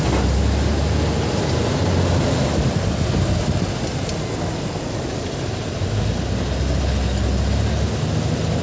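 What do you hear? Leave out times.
JCB wheel loader's diesel engine working under load.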